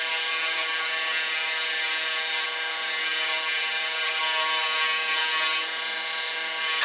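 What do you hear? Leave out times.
Belt grinder's electric motor running steadily, spinning a wheel on its tool arm while a Bowie knife is held against it.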